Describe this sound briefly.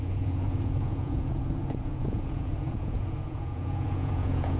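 Wind buffeting the microphone on the open deck of a moving ferry: a loud, rough rushing over a low steady hum.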